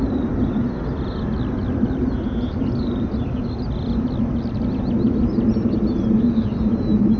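Distant aircraft engine rumble, steady and slowly growing louder near the end, with small birds chirping over it.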